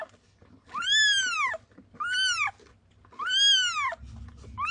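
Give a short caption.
A young kitten about ten days old crying over and over.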